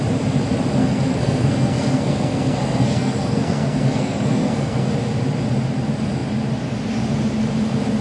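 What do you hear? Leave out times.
Running noise inside a Toei Oedo Line 12-000 series linear-motor subway car in motion, with its Mitsubishi Line-Delia ceiling line-flow fan running: a steady rumble and hum.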